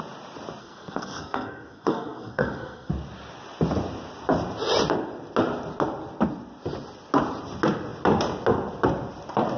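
Footsteps on a wooden floor, walking at about two steps a second, each step a sharp knock.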